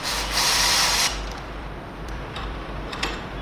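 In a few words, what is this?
cordless drill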